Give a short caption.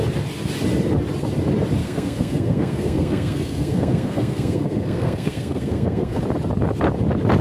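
Wind buffeting the microphone on a moving boat, over a steady low rumble of the boat running and water rushing past the hull.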